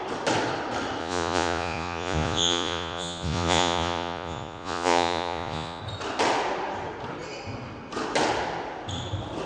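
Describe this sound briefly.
Squash rally in an enclosed court.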